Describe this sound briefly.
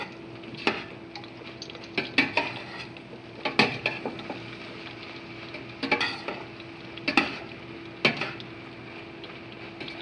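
A slotted spatula and a spoon scrape and knock against a large stainless steel pot as vermicelli noodles and macaroni are tossed together.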